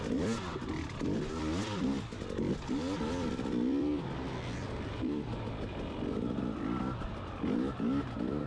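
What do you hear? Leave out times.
Off-road dirt bike engine being ridden hard, revving up and falling back again and again as the rider works the throttle through a rough race course.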